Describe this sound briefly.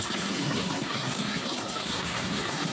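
Snowmelt water running in a steady trickling stream.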